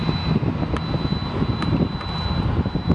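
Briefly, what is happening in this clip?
Lexus IS300's inline-six engine revving up and down as the car is driven hard through tight turns.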